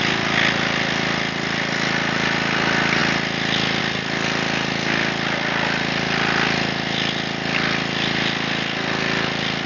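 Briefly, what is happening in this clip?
Pressure washer running steadily.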